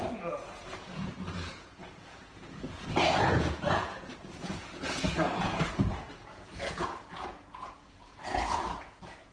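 A Boerboel (South African mastiff) vocalizing in irregular bursts during rough play, loudest about three and a half seconds in.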